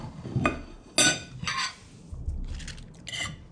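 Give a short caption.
Knife and fork clinking and scraping on a plate during a meal, in scattered small clicks.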